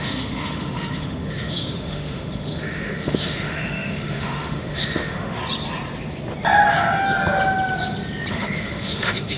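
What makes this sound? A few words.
rooster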